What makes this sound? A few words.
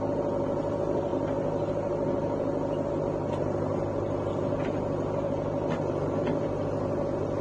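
diesel engine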